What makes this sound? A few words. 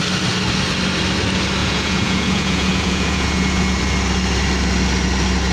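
dump truck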